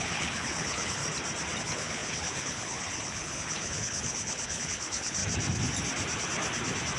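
A steady, high-pitched insect chorus with a fast pulsing, over a hiss of wind and surf. A gust of wind buffets the microphone a little over two-thirds of the way through.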